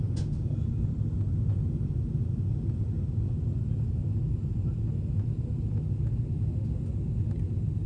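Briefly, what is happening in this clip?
Steady low rumble of a jet airliner's engines and rushing air, heard inside the passenger cabin during the descent to land.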